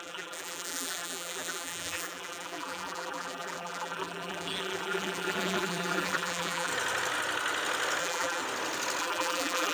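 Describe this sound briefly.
Small stationary engine running steadily.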